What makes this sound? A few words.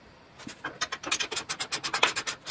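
ratchet wrench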